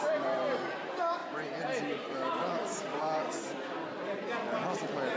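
Many people talking at once in a large hall, with overlapping voices forming a steady background chatter.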